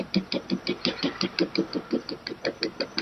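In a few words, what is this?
pen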